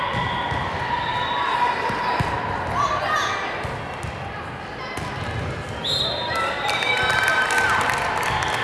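Indoor volleyball rally in a large gym: the ball is struck and hits the floor several times as short sharp knocks, among players' voices calling out across the court.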